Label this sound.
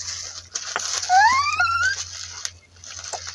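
chewing, dog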